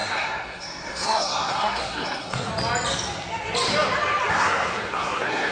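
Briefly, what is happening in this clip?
Basketball being dribbled on a hardwood gym floor during live play, with players and spectators shouting, all echoing in the large hall.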